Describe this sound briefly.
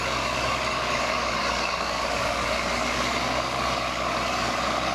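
John Deere 7810's six-cylinder turbo-diesel engine running steadily under load while pulling a five-furrow reversible plough through the soil.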